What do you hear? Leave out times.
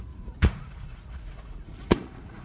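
Aerial firework shells going off.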